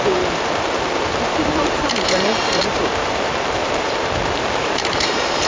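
Steady rushing outdoor background noise, with a few faint, brief snatches of quiet voices.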